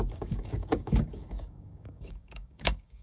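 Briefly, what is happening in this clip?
Screwdriver driving a screw to fix the anti-siphon valve's mounting bracket to a wooden bulkhead.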